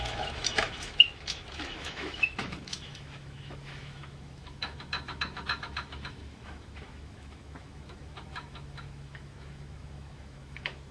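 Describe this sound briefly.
Metal lathe spinning a repulsion-induction motor rotor while a wire brush scrubs its blackened commutator: a steady hiss with a whine and light regular ticking.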